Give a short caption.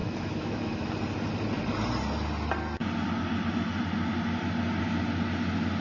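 Construction machinery engines running with a steady low hum.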